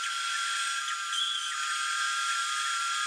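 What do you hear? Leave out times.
Bandsaw running with a steady high-pitched whine as its blade cuts a small wooden block along a glued-on paper letter pattern.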